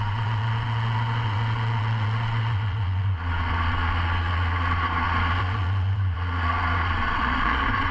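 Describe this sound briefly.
Short course off-road kart's Briggs & Stratton racing engine running close to the camera inside the cage.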